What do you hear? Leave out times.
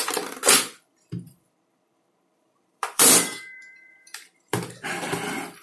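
Homemade M303 spring airsoft pistol being cocked and fired.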